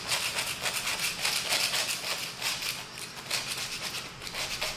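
A hand scraper rasping over a bare concrete floor in quick, repeated strokes, working off something stuck to it, like paper.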